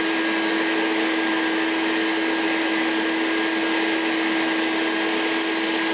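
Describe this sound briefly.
A 1983 Hoover Compact S3196 vacuum cleaner's 700-watt motor running steadily.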